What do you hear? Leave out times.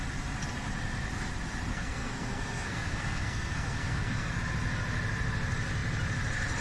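Vehicle engine running steadily with road noise, heard from inside the cab while driving on a snow-covered track: a continuous low rumble.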